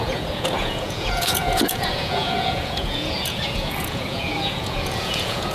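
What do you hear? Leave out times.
Kitchen knife cutting through raw jackfruit chunks held in the hand: a few quiet cutting clicks.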